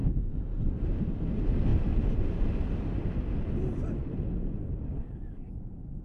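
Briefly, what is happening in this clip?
Airflow buffeting the camera microphone in flight under a tandem paraglider.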